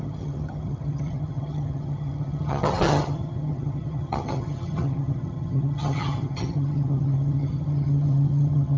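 A sharp knock about two and a half seconds in, then a steady low mechanical hum for about six seconds. The hum grows a little louder before it stops near the end, with a few soft knocks and rustles in between.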